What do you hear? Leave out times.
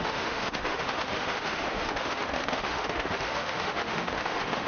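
Ivatt steam locomotive running along the line, heard from the footplate with wind rushing over the microphone: a loud, steady rush.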